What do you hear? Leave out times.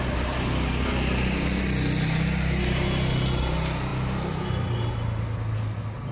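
Street traffic.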